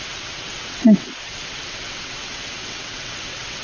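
Steady hiss from an open microphone on a video call, with one brief vocal sound about a second in that falls in pitch.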